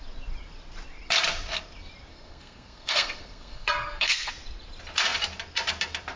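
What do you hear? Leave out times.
Steel server-rack parts being taken apart by hand: a string of irregular metal clanks and knocks from the brackets and rails, some with a short ring.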